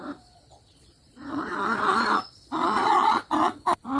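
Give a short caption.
Chickens clucking and calling.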